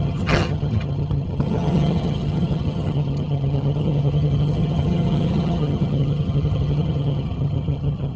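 A vehicle engine running with a steady low rumble, with one short sharp click about half a second in.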